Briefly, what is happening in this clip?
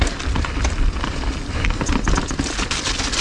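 Mountain bike rolling downhill on a dirt singletrack: tyres on dirt, leaves and rocks, with frequent small knocks and rattles from the bike over rough ground, under steady wind rush on the helmet-mounted microphone.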